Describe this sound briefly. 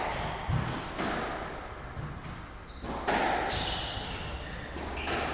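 Squash rally.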